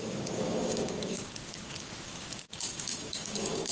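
Irregular small clicks and ticks of wooden craft sticks and rubber bands being handled, as a small rubber band is wound tightly around the end of two stacked craft sticks. The sharpest clicks come in the second half.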